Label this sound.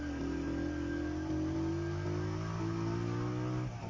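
vehicle engine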